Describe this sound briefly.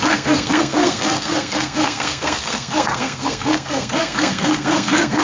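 Ribbed metal paddle roller rolled back and forth over wet resin-soaked fibreglass.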